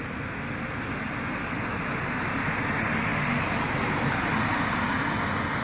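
Road traffic: the steady rush of a passing vehicle's tyres and engine, swelling slowly and loudest in the second half.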